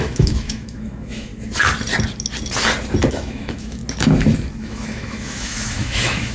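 Boston terrier making several short, separate vocal sounds about a second apart, the excited noises of a dog kept from a toy held out of reach.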